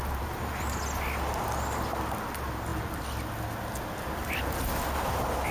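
European starlings squawking and chirping in short, harsh calls as they feed at close range, a few scattered calls over a steady low rumble.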